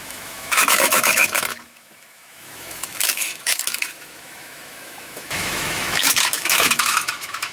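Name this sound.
plastic crushing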